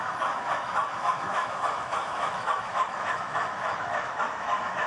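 Model train running past on the layout track: a steady rattle of the wheels and motor, with regular clicking about three or four times a second.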